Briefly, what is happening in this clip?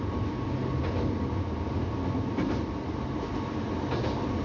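Diesel railcar running at speed on single track: a steady engine and running drone with the wheels clicking irregularly over rail joints.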